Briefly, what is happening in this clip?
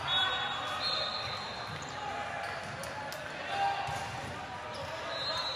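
Volleyball game in a large indoor gym: steady chatter and calls from players and spectators.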